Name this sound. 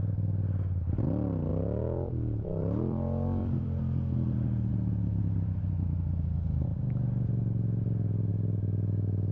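motorcycle engine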